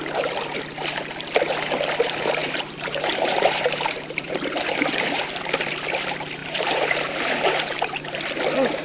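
Water splashing and churning as a flat wooden board paddle digs into shallow lake water beside a small tarp-skinned bullboat, coming in irregular swells stroke after stroke.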